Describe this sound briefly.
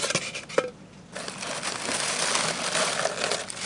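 Hands rummaging through shredded paper packing in a cardboard box, a crinkling rustle.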